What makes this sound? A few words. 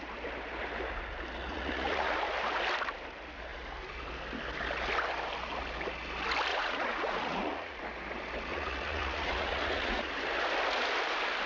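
boat water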